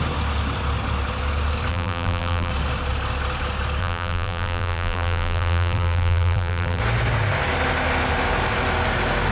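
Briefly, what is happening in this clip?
Snowplow truck's engine running as it works the lot, its note shifting up and down several times, over a steady rush of wind noise.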